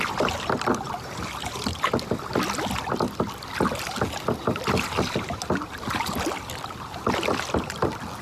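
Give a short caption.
A kayak being paddled: the paddle blades dip and splash in the water with drips and small knocks, in an uneven rhythm.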